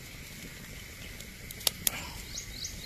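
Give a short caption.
Birds chirping in repeated quick series of short high calls over low outdoor background noise. A small wood fire adds scattered sharp clicks and crackles.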